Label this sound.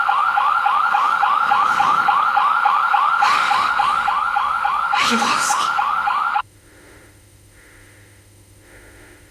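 alarm siren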